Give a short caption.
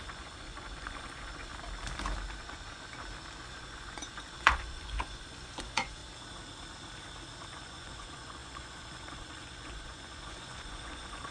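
Cream sauce simmering in a frying pan: a faint, steady bubbling crackle. A few short sharp knocks of utensils against the pan cut through it.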